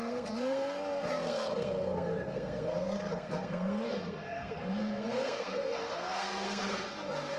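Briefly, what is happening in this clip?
Historic rally car engine at full throttle through bends, the revs climbing and dropping again and again as the driver accelerates, shifts and lifts off.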